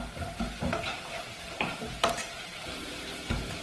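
Chopped onion, tomato, ginger and garlic sizzling in oil in a nonstick pot as a spatula stirs them, with a handful of sharp scrapes of the spatula against the pan. The loudest scrape comes a little past halfway.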